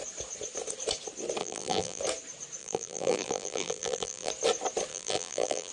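Thin plastic soda bottle being worked by hand: irregular sharp clicks and crackles of the plastic, with a steady, evenly pulsing high-pitched trill in the background.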